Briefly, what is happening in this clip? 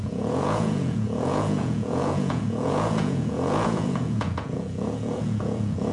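Royal Enfield Interceptor 650's parallel-twin engine through an aftermarket full exhaust system, blipped repeatedly so the revs rise and fall over and over. It stays at low revs with a deep tone.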